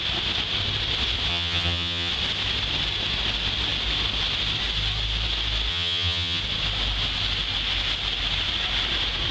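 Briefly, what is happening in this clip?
Heavy rain pouring onto a paved street and road, a steady, even hiss, with a low rumble coming and going underneath.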